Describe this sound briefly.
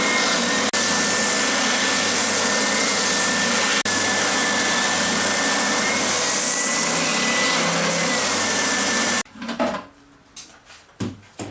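Triton TSPST450 oscillating spindle sander running steadily with its dust extraction hose attached, sanding a piece of wood against the drum.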